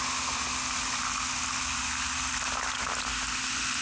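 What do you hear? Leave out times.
RC Cola poured from a can into a tall glass, the carbonation fizzing in a steady hiss as the foam rises, with a few sharp clicks.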